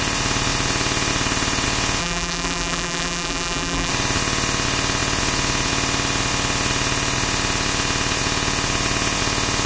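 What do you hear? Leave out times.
Loud, steady static hiss that never changes in level.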